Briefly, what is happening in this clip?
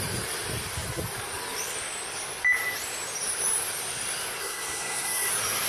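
Electric 1/10-scale radio-controlled touring cars lapping a track, their motors giving a high whine that rises and falls as they accelerate and brake.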